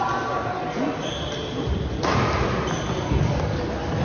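Indistinct voices echoing in a large gymnasium, with a few low thuds and two short high squeaks.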